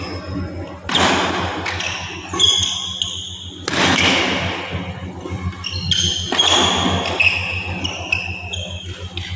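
Badminton rally: rackets striking the shuttlecock again and again, the hardest hits about one, three and a half and six seconds in, with sneakers squeaking on the court mat. A steady low hum runs underneath.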